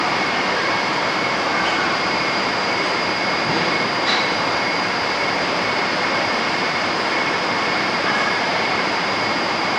Joys Entry, Belfast, UK - The Entries
Recording of a nearby generator producing a constant electrical hum, birds flying above, and voices resonating within the alleyway.
27 March 2021, ~17:00